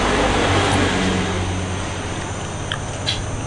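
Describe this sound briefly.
Road traffic.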